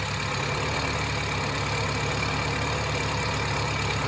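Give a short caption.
Toyota Land Cruiser hardtop's engine running at a steady idle.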